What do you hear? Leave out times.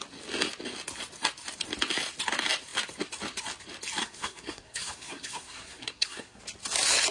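Crushed-ice clumps crunching and crackling as they are broken apart by hand and chewed, a dense run of crisp crackles.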